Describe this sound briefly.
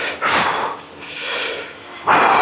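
A man breathing hard, about five loud, noisy exhales through mouth and nose.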